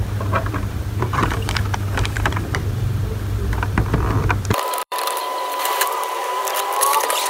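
Foil booster-pack wrappers and a clear plastic blister tray handled by hand: scattered light crinkles, taps and clicks, thickening into a denser stretch of crinkling in the middle with a faint steady tone under it.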